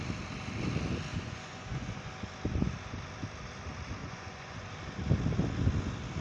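A concrete pump truck's diesel engine running steadily, with wind buffeting the microphone in irregular low gusts.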